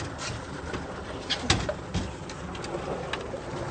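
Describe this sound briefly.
Wind and water noise around the boat, broken by a few sharp knocks as the landing net and the false albacore are brought aboard.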